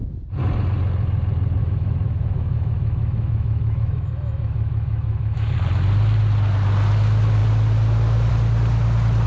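Pickup truck driving with its engine droning steadily; about halfway through, water from the flooded field starts rushing and spraying off the front tyre, adding a loud splashing hiss over the engine.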